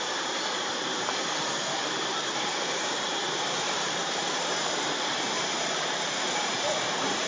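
A steady, even hiss of background noise, with no distinct event standing out.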